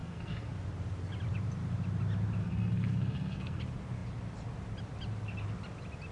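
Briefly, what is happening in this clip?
Ruddy turnstones calling in quick, high twittering rattles, in two longer bursts, over a steady low rumble.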